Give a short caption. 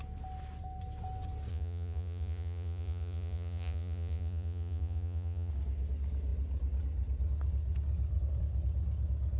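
Supercharged V8 of a 2010 Camaro SS idling, a steady low rumble heard from around the open cabin.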